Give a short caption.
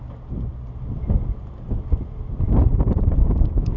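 Wind buffeting the microphone on an open chairlift in blowing snow.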